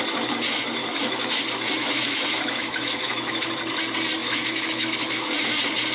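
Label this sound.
drill press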